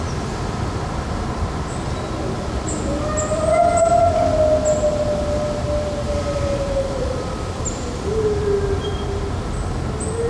Recorded from the bathroom of a rented apartment. The dog howled and barked all day.
Zoom H2 internal mics.